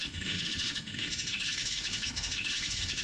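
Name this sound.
sparrow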